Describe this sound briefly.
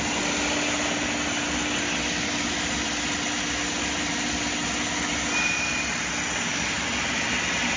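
Horizontal wood band saw running steadily with its conveyor feed, a continuous machine noise that holds at one level, as a board is carried under the pressure rollers toward the blade.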